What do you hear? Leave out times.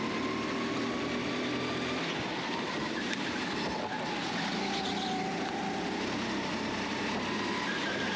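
Go-kart running at speed on a track, its motor pitch climbing steadily along the straights and dropping sharply under braking, several times over. Short high tyre squeals come through the corners.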